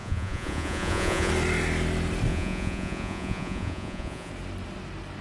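A car passes close by on the street: its engine and tyre noise swell to a peak about one and a half seconds in, then fade away.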